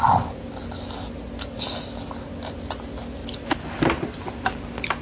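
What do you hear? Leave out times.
A toddler eating: a small wooden spoon clicking and scraping in a plastic bowl, with soft chewing and mouth sounds.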